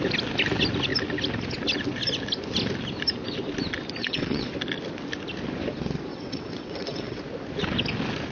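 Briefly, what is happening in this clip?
Small birds, redpolls and a blue tit, at a seed feeder.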